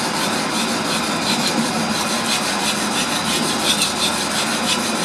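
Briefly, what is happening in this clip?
Japanese kitchen knife sharpened on a whetstone: the steel edge scraped back and forth across the stone in repeated gritty strokes.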